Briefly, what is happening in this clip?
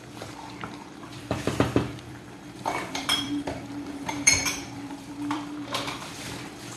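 Metal clanking and clinking on an aluminium cooking pot.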